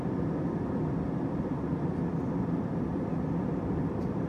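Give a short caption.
Steady cabin noise of an Airbus A321-231 in cruise: the constant drone of its IAE V2500 turbofan engines mixed with airflow rushing over the fuselage, heard inside the cabin with a low, even hum.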